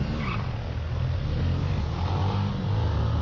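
Motorcycle engine running while riding in traffic, its pitch rising and falling with the throttle, over a steady rush of road noise.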